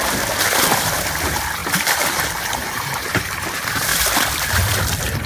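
Water gushing out of a corrugated plastic pipe into a lake as stocked fish are flushed out, a steady splashing with a few sharper splashes of fish hitting the surface, the loudest about four seconds in.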